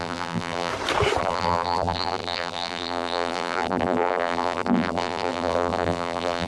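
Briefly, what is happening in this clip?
Canoe paddling on a river: irregular paddle strokes and water splashing, with scattered light knocks.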